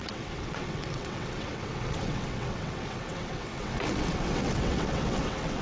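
Heavy thunderstorm rain, a steady hiss, with a couple of small sharp taps early and one much louder sharp crack about three and a half seconds in.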